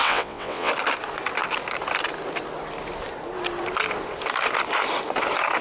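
A hard plastic tackle box being handled: irregular clusters of clicks, rattles and crackles from its lid, trays and a lure's plastic blister pack, with short pauses between them.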